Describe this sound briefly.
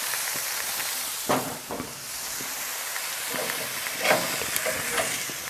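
Beef burger patties sizzling steadily on a hot griddle plate on a gas grill, with several sharp scrapes and clinks of a metal spatula and cover against the plate.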